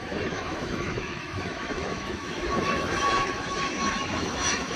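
Airliner's engines running, a steady high whine over a broad rushing noise that grows a little louder about two and a half seconds in.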